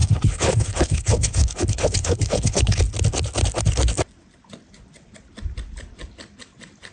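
Knife blade scraping scales off a large raw fish on a wooden cutting board, in rapid rasping strokes several a second. About four seconds in it drops suddenly to fainter, sparser scraping, and near the end only a faint steady hush remains.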